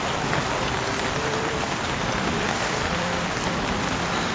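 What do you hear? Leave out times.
Steady rain falling on a wooden deck and open water.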